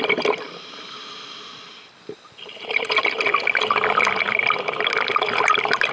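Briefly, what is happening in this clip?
Scuba diver breathing through a regulator underwater.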